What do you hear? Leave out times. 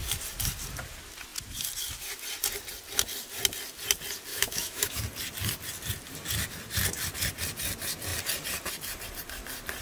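Knife filleting a whole salmon on a wooden board.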